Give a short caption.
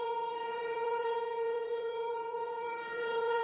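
American Signal T-128 tornado siren sounding its alert signal: one steady, loud held pitch with many overtones.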